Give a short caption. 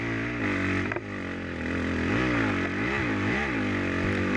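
Dirt bike engine ridden on a trail, revving up and down in quick swings as the throttle is worked over the bumps and climbs.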